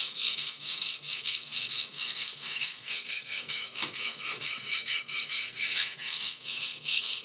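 Carbon-steel cleaver blade stroked back and forth on a wet 320-grit Nubatama Bamboo Japanese waterstone. The strokes are gritty and scraping, mostly high-pitched, in a quick even rhythm of several a second.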